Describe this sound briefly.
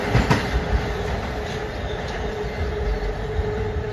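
R160 subway train with Alstom propulsion pulling out and accelerating.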